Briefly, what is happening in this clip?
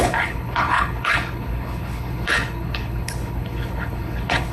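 A person chewing a mouthful of potato salad.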